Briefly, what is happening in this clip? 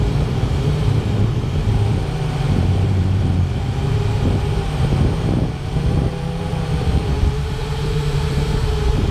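SkyMaster quadcopter drone's electric motors and propellers whirring steadily in flight, heard from the drone's onboard camera, with a whine that wavers slightly in pitch over a steady low rumble.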